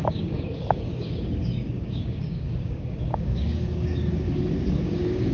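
Steady low rumble of an aircraft flying high overhead, which sounds like a military plane, with birds chirping a few times.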